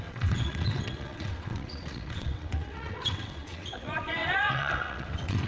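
Indoor football play on a sports-hall floor: thuds of running feet and the ball being kicked, with short squeaks and voices calling out, echoing in the hall.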